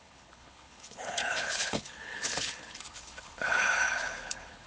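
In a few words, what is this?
breathing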